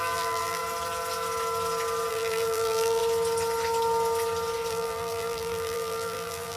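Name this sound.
warning siren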